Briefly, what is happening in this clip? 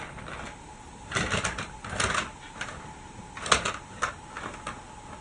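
Small electric motor of a toy tram running with a steady high whine, its wheels clicking and rattling over plastic Lego track, with a few louder clatters.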